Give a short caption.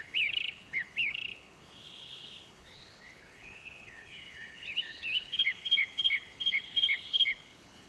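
Songbirds singing.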